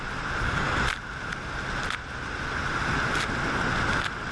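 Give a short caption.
Triton TR186 bass boat under way, its outboard motor running steadily under the rush of water and wind at a camera mounted low on the hull.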